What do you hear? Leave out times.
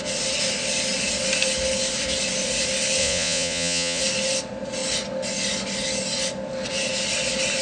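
A cloth rubbing over the inside of a turned wooden bowl, a continuous scratchy swish with a few brief pauses, over a steady low hum.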